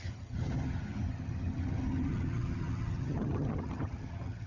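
Peugeot 205 track car's 1.9-litre 16-valve Mi16 engine running loud, with the revs rising and falling under the throttle. It drops back briefly near four seconds, then picks up again.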